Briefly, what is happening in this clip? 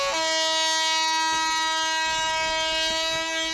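Freight locomotive's multi-tone air horn sounding loud long blasts.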